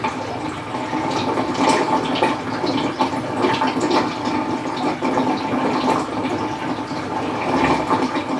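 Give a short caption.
Toshiba Star Crystal Drum 5K washing machine draining: water trickling and dripping out of the tub with small irregular splashes, over a faint steady hum.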